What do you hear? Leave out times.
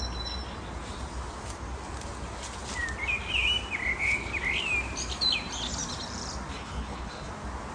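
Common blackbird singing.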